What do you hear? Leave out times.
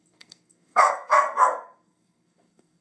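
Small dog barking in short bursts of two to four sharp barks.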